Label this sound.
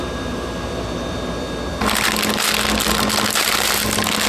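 plastic wrapper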